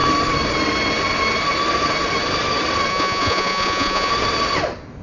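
Breville Smart Grinder Pro conical burr grinder running, its motor giving a steady whine over the rasp of beans being ground. It stops about four and a half seconds in, the pitch dropping as it winds down. This is a purge grind of fresh beans to flush out cleaning-tablet residue.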